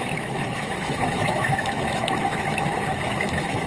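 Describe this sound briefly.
Underwater ambience heard through a diving camera.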